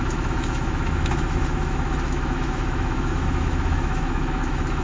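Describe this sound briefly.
Fishing boat's inboard engine running steadily at an even idle, with an irregular faint crackle in the highs over it.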